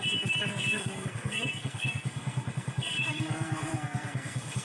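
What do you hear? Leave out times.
A flock of sheep and goats bleating now and then as it moves along, over the steady low putter of a motorcycle engine running close by.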